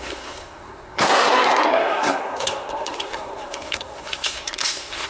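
A single pistol shot from a compact semi-automatic handgun, sudden and loud, about one and a half seconds in, with a long tail that dies away over a couple of seconds. A few short, sharp clicks come before and after it.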